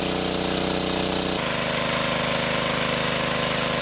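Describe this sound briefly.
Small engine-driven water pump running steadily, drawing water out of a lake.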